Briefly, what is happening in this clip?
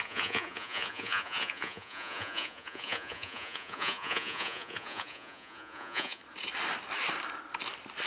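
Knife cutting and pulling through meat and connective tissue on a deer carcass as the shoulder blade is taken off.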